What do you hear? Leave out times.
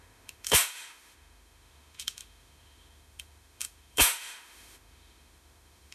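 Die-cast metal toy revolver cap gun firing ring caps one at a time.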